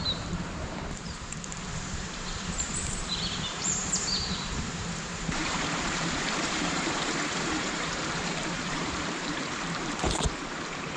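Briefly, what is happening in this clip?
Outdoor ambience: a steady rushing background with a few short bird chirps.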